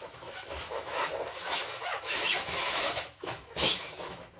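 Cyma CM366 polymer airsoft shotgun being pulled out of its styrofoam packaging: uneven scraping and rustling of plastic against foam, loudest a little before the end.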